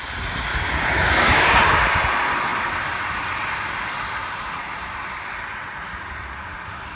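Outdoor background noise: a rushing sound that swells about one and a half seconds in and slowly fades, over a low rumble.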